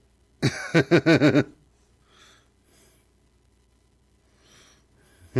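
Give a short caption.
A man laughing in two bursts of quick, pulsing laughs.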